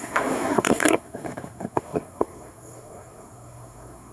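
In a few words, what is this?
lighter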